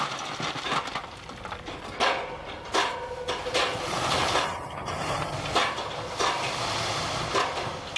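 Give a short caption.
A load of rock sliding out of a tipped dump truck bed and clattering onto a rock pile: a rushing slide of stones with many sharp knocks.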